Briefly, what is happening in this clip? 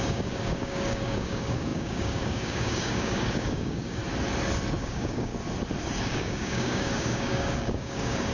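Airbus A330 jet airliner whining steadily over a low rumble as it is pushed back from the gate.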